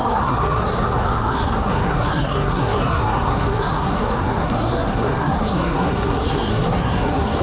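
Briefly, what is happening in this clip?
A siren wailing.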